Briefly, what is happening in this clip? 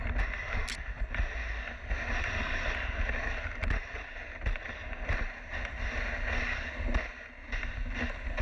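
Dog sled sliding over packed snow trail: a continuous hiss and scrape of the runners with frequent knocks and jolts as the sled rides the bumps.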